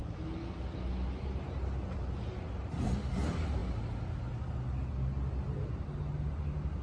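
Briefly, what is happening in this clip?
A car engine running at low revs close by, a steady low drone.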